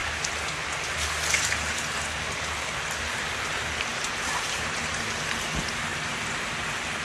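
Steady hiss of rain falling, even and unbroken, with scattered faint drop ticks.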